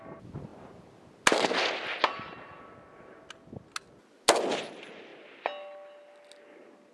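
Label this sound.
rifle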